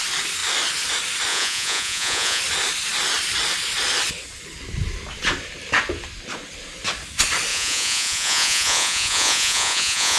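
Compressed-air paint spray gun hissing as it sprays: one pass of about four seconds, then a break of about three seconds with a few clicks and knocks, then spraying again.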